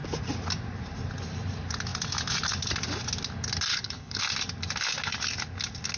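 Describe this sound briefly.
Pokémon trading cards being handled, each card slid off the front of a stack and tucked behind, paper card stock scraping and flicking.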